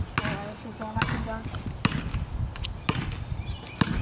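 A basketball bouncing on pavement, four sharp bounces about a second apart.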